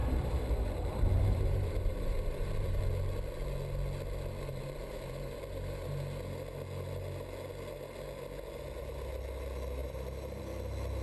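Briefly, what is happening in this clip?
Electric RC truck driving over rough ground, heard from a camera mounted on it: a low rumble from the drivetrain and chassis that swells and fades as the truck speeds up and slows down.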